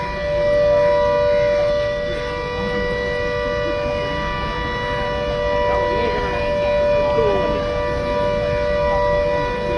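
Warning siren sounding one steady, unwavering tone, a blast warning for the controlled implosion of the apartment towers. Faint voices can be heard beneath it.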